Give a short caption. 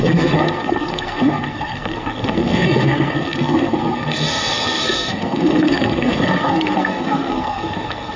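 Scuba regulator breathing heard underwater through a camera housing.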